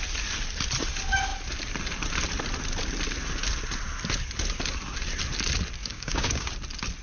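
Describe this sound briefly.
Mountain bike descending a dirt trail at speed: wind rushing over the camera microphone, tyres running over dirt and patchy snow, and the bike rattling and knocking over bumps.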